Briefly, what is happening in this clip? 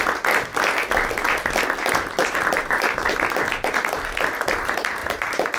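Audience applauding.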